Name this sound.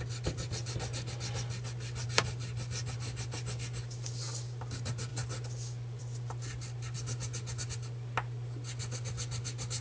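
colored pencil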